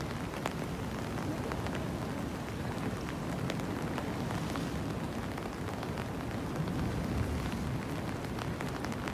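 Steady rain noise with scattered sharp ticks of drops landing close by, over the wash of small waves breaking on shoreline rocks.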